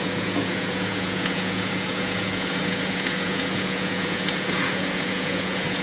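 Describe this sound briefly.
Chopped onions frying in oil in a pan on a low flame: a steady, quiet sizzle with a few faint crackles.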